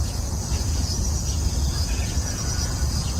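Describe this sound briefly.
A steady, high-pitched chorus of insects in the trees, over a low steady rumble, with a few faint short chirps here and there.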